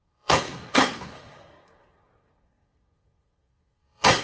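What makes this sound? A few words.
rifle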